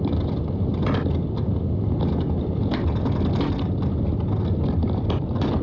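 Road noise heard inside a vehicle driving at speed on an unsealed dirt road: a steady low rumble from tyres and drivetrain, with scattered sharp clicks and rattles from the rough surface.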